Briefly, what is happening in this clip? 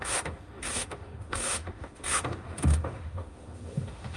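Hand ratchet wrench clicking as a bolt on the front of a washing machine tub is unscrewed. The clicks come fast.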